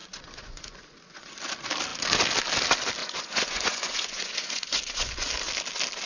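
A sealed bag holding calamari pieces and seasoned cornflour being shaken to coat the squid: a rapid crinkling rustle, softer at first and fuller and louder from about one and a half seconds in.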